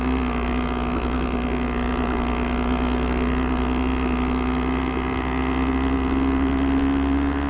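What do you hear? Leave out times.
80cc motorbike engine running under way.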